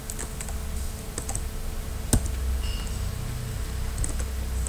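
Scattered light clicks and taps on a computer keyboard, with one sharper click about two and a half seconds in, over a low steady hum.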